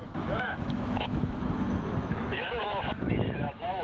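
Indistinct voices talking over street traffic noise, with a low steady hum from a passing vehicle in the middle.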